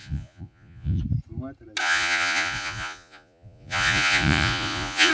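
A motorcycle engine starting, then revved in three loud bursts, each stopping sharply, as the bike takes up the strain of a tow rope on a car.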